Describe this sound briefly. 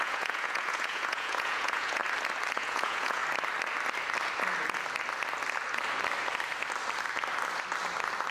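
Audience applause, starting all at once and continuing at a steady level.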